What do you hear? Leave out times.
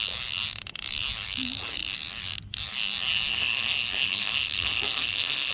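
Fly reel's click-and-pawl ratchet buzzing steadily as line is cranked in fast onto the spool.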